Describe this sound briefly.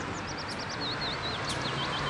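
Red double-decker city bus driving along a street in traffic.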